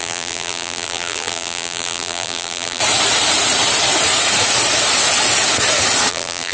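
Steady rushing of a stream flowing over rocks, with two small clicks near the end.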